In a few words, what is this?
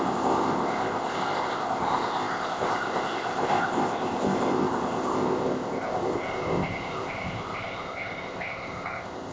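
train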